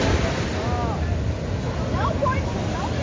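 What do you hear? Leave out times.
Surf breaking on a sandy beach, a steady rush of waves with wind buffeting the microphone.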